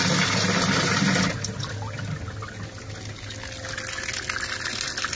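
Water pouring and splashing into a boat's livewell tub during a fill test, with a low hum under it. The hum and the louder water fall away about a second in, leaving a quieter running trickle.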